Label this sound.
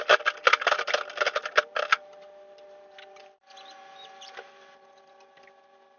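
containers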